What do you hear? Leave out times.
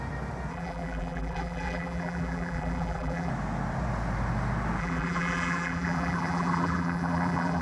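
Many car horns honking over and over, short toots and longer blasts overlapping, over the steady noise of road traffic.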